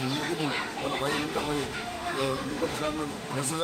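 A man speaking at an interview: only speech is heard.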